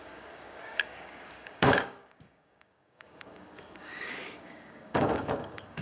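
Two loud thumps about three seconds apart, with lighter knocks and rustling between them.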